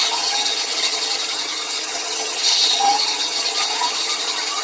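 Manual metal lathe running with a steady motor hum while a cutting tool turns the end of a spinning metal bar, a continuous scraping cutting noise over it.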